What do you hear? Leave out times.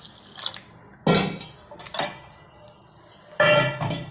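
Steel cooking pots knocking against each other and the stovetop as they are handled for washing.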